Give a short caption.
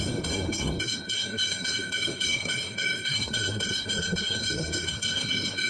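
Level crossing warning bells ringing rapidly and steadily throughout. Underneath, a V/Line VLocity diesel railcar train passes the crossing.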